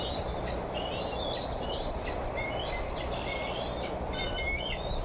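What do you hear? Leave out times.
Bald eagle eaglets food-begging.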